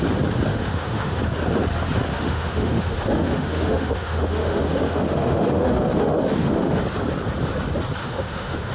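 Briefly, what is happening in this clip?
Water rushing and splashing at a moving boat's bow, with wind on the microphone and a steady low engine hum underneath.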